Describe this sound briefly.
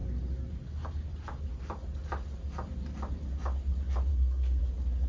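Kitchen knife slicing shallots on a wooden cutting board.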